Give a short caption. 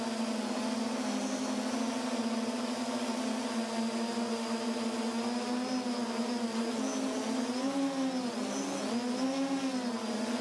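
Multirotor drone's electric motors and propellers humming steadily, close to the microphone.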